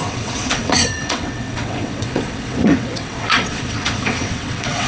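Tableware knocking at a dinner table: a glass clinks and rings briefly about a second in, followed by a few lighter knocks of cutlery or glass on the table.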